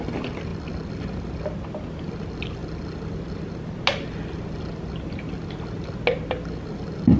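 Soft close-up eating and drinking sounds: scattered mouth clicks and smacks, and sips from a drink can, with a louder low thump near the end.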